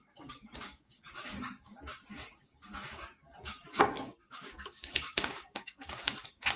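Irregular rustles, clicks and knocks of things being handled on a tabletop: a black plastic tray, a glass and fresh snow peas, with one sharper knock about three and a half seconds in.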